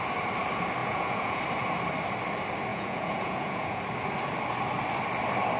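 Mumbai Metro Line 3 underground train running through the tunnel, heard from inside the car: a steady rumble and rush of wheels and air with a faint steady whine.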